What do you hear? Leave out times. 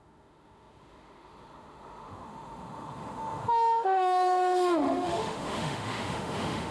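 A Class 390 Pendolino electric express passes through at speed. The rumble of its approach builds.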